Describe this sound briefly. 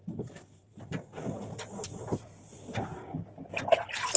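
Window glass and frame being washed by hand with a wet cloth: irregular bursts of rubbing and wiping with water, among scattered knocks and clicks.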